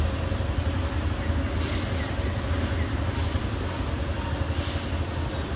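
A steady low rumble, with three short, soft hisses about two, three and a half, and five seconds in.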